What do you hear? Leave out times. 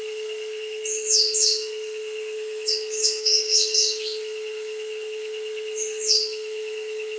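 A steady 432 Hz tone runs under a recorded jungle soundscape, with a fainter higher tone that wavers rapidly. Birds chirp over it in short, high, falling calls.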